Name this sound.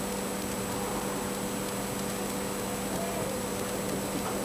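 room tone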